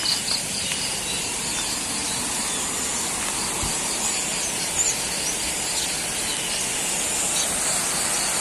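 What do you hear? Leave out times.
Rural garden ambience.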